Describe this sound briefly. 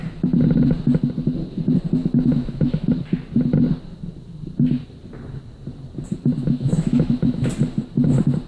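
Low, uneven rubbing and rumbling handling noise from a handheld camera being carried along, with scattered soft knocks.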